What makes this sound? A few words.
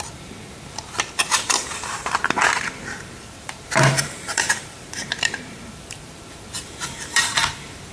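packaging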